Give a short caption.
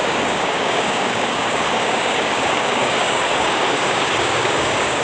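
Steady rush of fast water flowing down a steep concrete irrigation channel.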